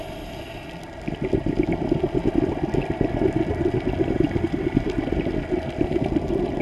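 Underwater bubbling and water noise through a camera's waterproof housing. It is quieter for about the first second, then becomes a dense, rapid crackling bubbling.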